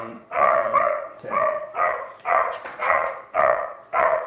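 Dog barking over and over in a steady series, about two barks a second.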